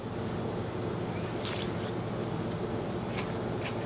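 A steady mechanical hum with a rushing noise, broken by a few faint clicks.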